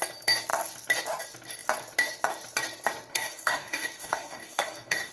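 Split chickpeas (chana dal) being stirred as they dry-roast in a stainless steel kadai: a spatula scrapes and clinks against the steel about three times a second, each stroke ringing briefly, with the hard lentils rattling across the pan.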